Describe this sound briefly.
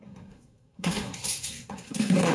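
Stainless-steel spoons and utensils clinking as they are set one by one into a dishwasher's cutlery rack, in scattered light metallic clicks.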